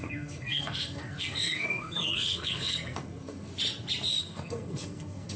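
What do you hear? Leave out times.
Birds chirping and squawking.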